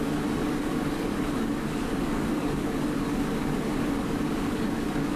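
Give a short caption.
Steady mechanical whirring hum, strongest in a low drone, holding at an even level throughout.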